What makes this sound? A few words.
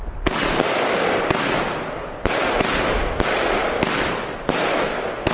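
firework cake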